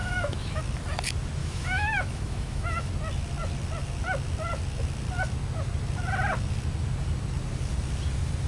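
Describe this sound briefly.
Two-week-old toy poodle puppies squeaking and whimpering.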